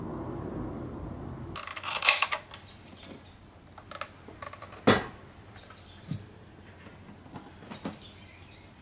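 A low steady hum that stops about one and a half seconds in, then a handful of scattered clicks and knocks, the loudest about halfway through: kitchen utensils, hand-mixer beaters and a spatula, touching a glass mixing bowl.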